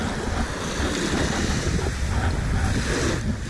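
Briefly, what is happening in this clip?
Small waves washing onto a pebble beach.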